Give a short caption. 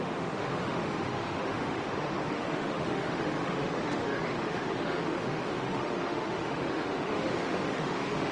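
Ocean surf washing onto a beach: a steady, even rush of noise with no single loud crash standing out.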